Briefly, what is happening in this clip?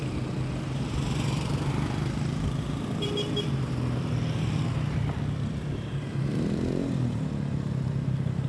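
Motorcycle engine running steadily, with road and wind noise from riding.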